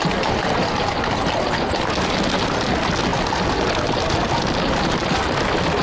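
Horse-drawn street traffic: horses' hooves clip-clopping and wheels rattling over paving in a steady clatter of busy street noise.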